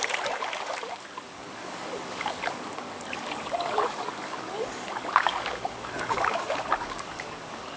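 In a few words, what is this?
kayak paddle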